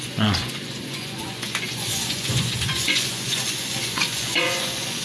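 Pieces of pre-boiled pork sizzling as they fry in an aluminium wok, with a steel spoon scraping and clinking against the pan as they are stirred, while the pork's fat starts to render out. A short metallic ring about four and a half seconds in.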